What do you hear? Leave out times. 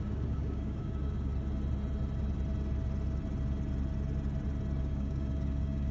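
Helicopter rotor and engine noise heard from inside the cabin: a loud, unchanging drone with several steady humming tones, heaviest in the bass.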